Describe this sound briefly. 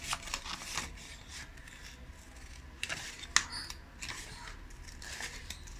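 Scissors making short, irregular snips through a folded sheet of pastel paper. The snips are faint.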